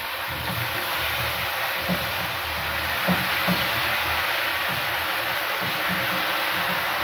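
Meat, potatoes and tomato sizzling steadily in a frying pan on a gas stove while being stirred with a wooden spoon, with a few light knocks of the spoon against the pan.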